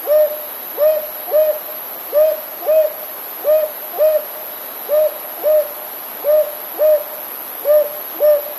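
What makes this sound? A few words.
owl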